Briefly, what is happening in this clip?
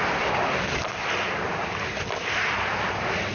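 Hands squishing and crunching gritty dry crumbles into thick mud in a plastic tub: a continuous wet, gritty churning, with sharp crackles of grit here and there.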